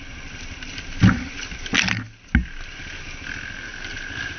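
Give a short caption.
Dirt bike engine running as the bike is ridden over a rough forest trail, with scattered sharp knocks and rattles from the bike jolting over bumps.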